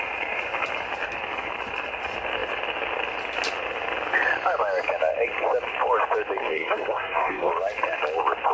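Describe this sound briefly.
Handheld receiver on the 8918 kHz upper-sideband aeronautical channel.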